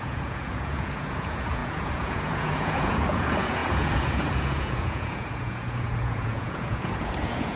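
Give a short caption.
Cars driving past on a busy street.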